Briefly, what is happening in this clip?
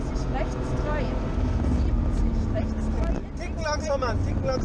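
BMW rally car engine heard from inside the cabin, running hard and steadily at stage speed.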